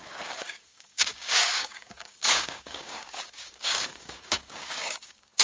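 A Black Diamond avalanche shovel being driven into deep snow and scooping it out, with about six crunchy strokes at irregular intervals.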